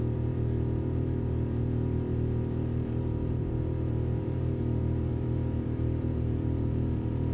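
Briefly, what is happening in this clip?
A small motorboat's engine running steadily at cruising speed, a constant drone that does not change in pitch.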